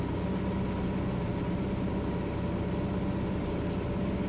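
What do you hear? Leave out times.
1994 TMC RTS transit bus's Detroit Diesel Series 50 four-cylinder diesel running steadily, heard from on board: a loud, even engine drone with a steady whine above it.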